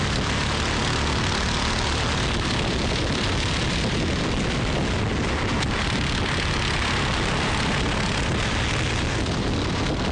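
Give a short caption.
Racing kart engines running at speed during a race, with steady wind noise on the microphone.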